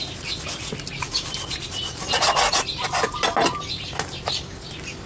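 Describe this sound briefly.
Chef's knife slicing through raw pork hip on a wooden cutting board: faint rubbing and scraping of the blade through the meat.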